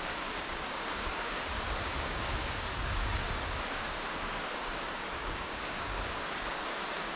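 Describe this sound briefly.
Steady rushing of wind and small waves at the shoreline.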